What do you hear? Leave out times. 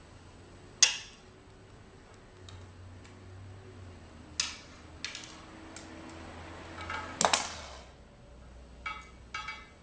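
Small metal utensils and tools clinking and tapping against each other, a plate and a glass tabletop.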